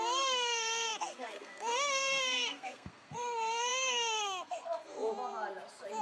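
A baby crying: three high wails of about a second each, rising and falling in pitch, with short breaths between, then quieter fussing near the end.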